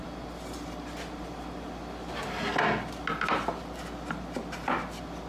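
Wooden furniture parts being handled and set down on a workbench. There is one loud knock about two and a half seconds in, a quick clatter of lighter knocks after it, another sharp knock a couple of seconds later and a light tap near the end.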